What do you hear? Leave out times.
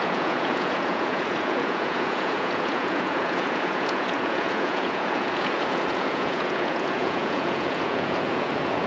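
Truckee River water running fast past the rocks, a steady rush.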